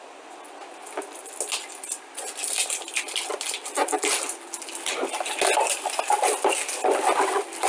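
Cardboard model kit box being handled: a run of small irregular taps, scrapes and rustles that starts about a second in and grows busier in the second half.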